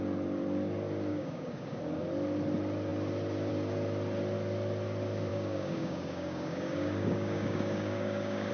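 The motorized canoe's engine running steadily, easing off about one and a half seconds in and again around six seconds in, then picking up speed each time.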